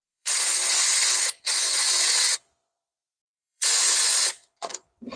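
Red cordless power wrench running in three short bursts, each about a second or less, on a 14 mm alternator bolt. A few irregular metallic clanks and knocks follow near the end.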